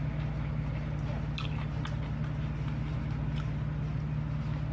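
A steady low hum, with a few faint clicks and mouth sounds of someone biting and chewing food.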